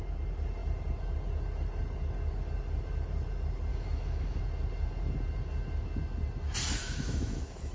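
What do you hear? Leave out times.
CSX diesel freight locomotives running with a steady low rumble.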